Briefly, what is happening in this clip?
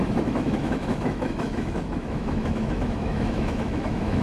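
Loaded freight train of open hopper cars rolling past at speed: a steady, continuous rumble and rattle of steel wheels on the rails, with a low steady drone underneath.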